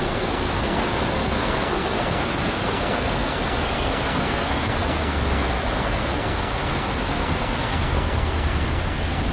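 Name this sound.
traffic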